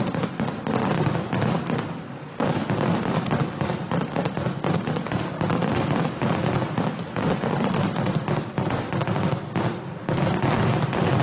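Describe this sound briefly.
Daytime barrage of aerial fireworks bursting overhead.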